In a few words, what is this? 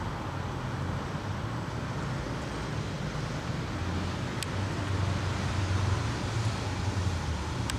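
traffic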